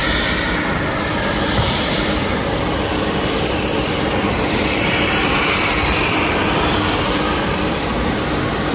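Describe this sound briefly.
Jet airliner engines running on the airport apron.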